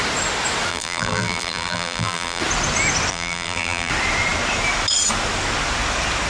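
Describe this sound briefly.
A few sharp clinks of a metal spatula on a china plate as food is served.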